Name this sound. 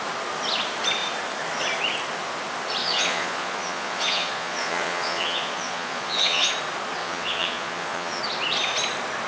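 songbird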